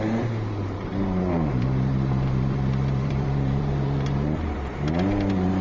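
Tata Altroz CNG's three-cylinder engine through an aftermarket valvetronic exhaust, heard from inside the moving car. The revs climb, fall about one and a half seconds in, hold steady, then dip and climb again near the end.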